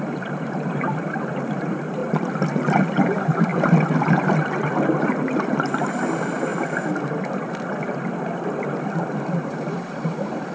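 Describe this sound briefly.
Underwater sound heard through an action camera's housing: a scuba diver's breathing through the regulator.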